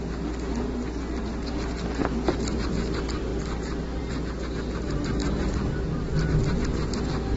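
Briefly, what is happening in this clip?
Guinea pig chewing carrot tops: a run of small, crisp crunching clicks and rustling of the leafy fronds, over a faint steady hum.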